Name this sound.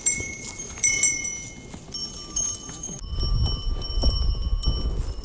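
bells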